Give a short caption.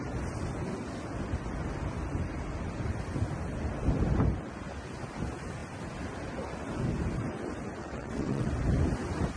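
Tornado-strength wind blowing hard and steadily, with gusts buffeting the microphone.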